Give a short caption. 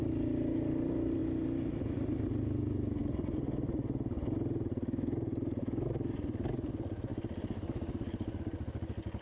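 Yamaha Raptor 700 ATV's single-cylinder four-stroke engine running under way, its pitch wavering with the throttle.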